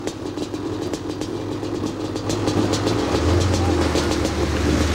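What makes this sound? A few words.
vehicle engine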